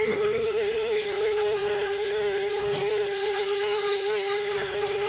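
Wet-dry vacuum running steadily, a constant whine over a hiss, its hose held at the water surface to suck up duckweed and water.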